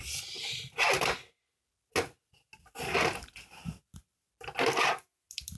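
Several short knocks and rustles of plastic wrestling action figures being handled and knocked against a toy wrestling ring's mat, with pauses between them.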